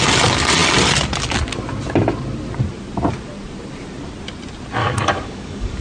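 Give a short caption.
Kitchen handling noises.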